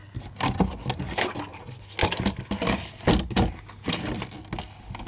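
A sheet of white paper being handled and turned on a plastic sliding paper trimmer: rustling paper with a string of sharp clicks and knocks, the loudest about two and three seconds in.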